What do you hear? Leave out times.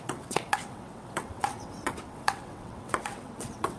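Table tennis rally: the celluloid ping-pong ball clicks sharply off paddles and the tabletop in turn.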